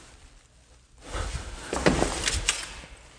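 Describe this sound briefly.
Close, irregular rustling, scraping and knocking of someone moving about and handling things.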